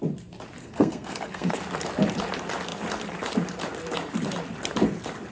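Audience applauding, a dense patter of hand claps, with a few voices calling out through it.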